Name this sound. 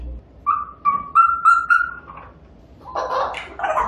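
parrot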